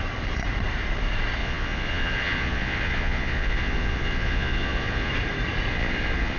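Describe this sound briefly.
Distant double-stack freight train rolling past: a steady rumble with faint, high, held tones over it, typical of wheel squeal.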